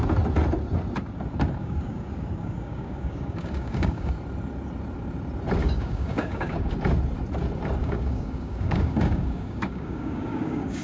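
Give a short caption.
Front-loader garbage trucks with automated cart-tipping arms working: the diesel engine runs under load, and carts knock and clank as they are lifted and shaken out over the container.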